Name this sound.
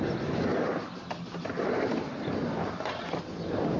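skateboard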